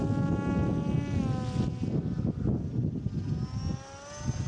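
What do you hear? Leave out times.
RC model autogyro's motor and propeller droning in flight, the pitch rising and falling several times as the throttle is worked through loops and rolls.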